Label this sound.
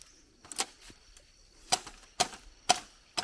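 bamboo chopping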